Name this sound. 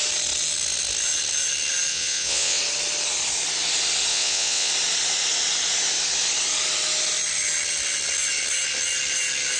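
power tool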